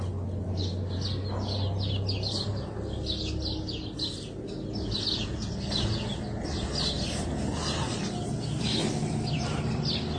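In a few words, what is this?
bird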